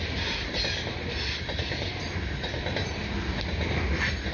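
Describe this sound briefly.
Coal train hopper cars rolling past: a steady rumble of steel wheels on rail, with repeated clicks over the rail joints and some wheel squeal.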